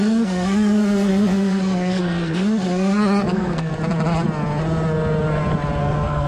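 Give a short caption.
Stock Yamaha YZ125's 125cc single-cylinder two-stroke engine running at high revs under load while riding. Its pitch dips briefly and climbs straight back up again and again as the throttle and gears change.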